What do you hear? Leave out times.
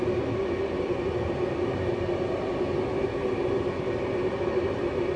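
Intercity passenger train running along the line, heard from inside its last carriage: a steady rolling rumble of wheels on rails with a steady drone.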